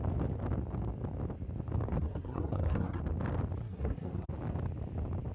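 Loud wind buffeting the microphone, with a car passing close by as it begins.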